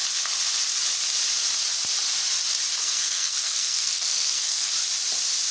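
Raw chicken strips sizzling steadily in hot oil in a steel wok, stirred with a wooden spatula that gives a few light knocks against the pan.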